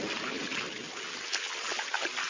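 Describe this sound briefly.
Small waves lapping and washing over rocks and stones at the water's edge, a steady trickling wash dotted with little splashes.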